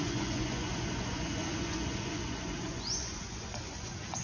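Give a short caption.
Steady low outdoor rumble and hum.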